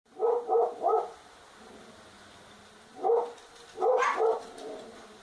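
A dog barking at a turtle it has found: three quick barks, a pause of about two seconds, then three more.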